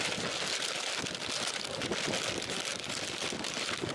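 Brown paper bag rustling and crinkling continuously as a pennant is pushed into it and the bag is handled.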